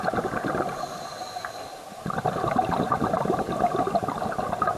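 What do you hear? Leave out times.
Scuba regulator breathing underwater.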